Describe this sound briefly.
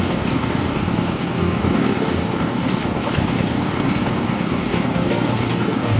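Homemade rice milling machine running steadily: a continuous mechanical drone with a low hum.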